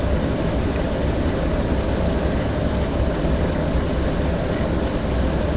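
Steady background hum and hiss with no distinct events: low-level room or recording noise.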